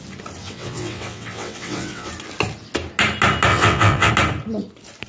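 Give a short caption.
Wire whisk beating a thick batter in a stainless steel bowl.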